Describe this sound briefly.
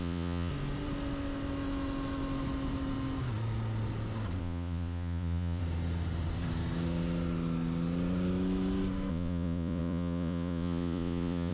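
2022 Yamaha XSR900's three-cylinder engine through its stock exhaust under way, revs rising and falling with a series of gear changes, over steady wind rush.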